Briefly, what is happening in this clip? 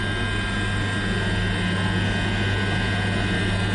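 London Overground electric train standing at the platform, its electrical equipment giving a steady low hum and a high whine.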